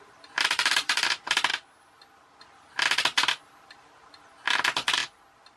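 A small vibrating motor, switched by a reed relay from a light-sensor circuit, runs in three short bursts and rattles rapidly against the bench mat each time it is switched on.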